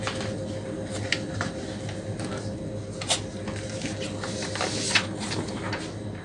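Sheets of paper rustling and being handled as the pages of a document folder are turned and laid flat, with scattered soft ticks and a couple of sharper taps, over a faint steady hum.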